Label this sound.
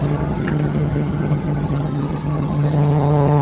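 police siren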